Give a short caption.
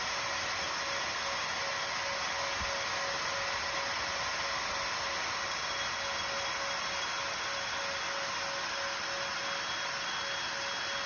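Voron 0 CoreXY 3D printer running at very high speed, its print head circling continuously over a thin-walled cylinder. Its fans and stepper motors make a steady whirring hiss with one constant whine.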